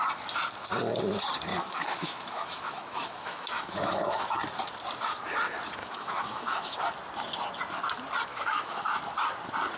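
Dogs scuffling in rough play, with short yips and whimpers among many scattered scuffling clicks.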